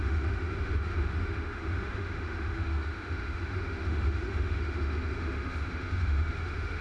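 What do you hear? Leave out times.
Steady low drone of a truck cruising at motorway speed, heard from inside the cab.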